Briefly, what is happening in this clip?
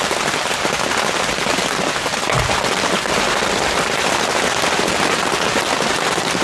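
Steady rain falling, a dense patter of drops.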